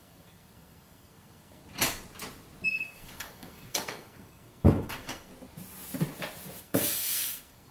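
A door being opened and shut and someone walking in with a cardboard box: a series of knocks and thumps, with a short squeak about two and a half seconds in and a brief scraping rustle around six and a half seconds in.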